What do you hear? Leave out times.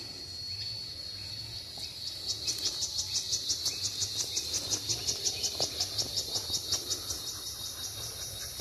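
Insects buzzing steadily at a high pitch.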